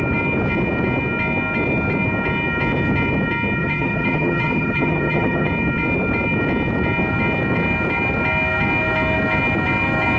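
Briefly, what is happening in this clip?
Approaching diesel freight train's air horn sounding a steady chord of several notes, unbroken, over the low rumble of the train.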